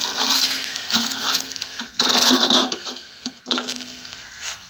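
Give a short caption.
Hands pulling a tied rag and wrapping off the filler neck of a diesel engine's fuel tank.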